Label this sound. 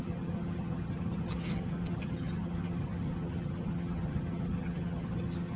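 computer mouse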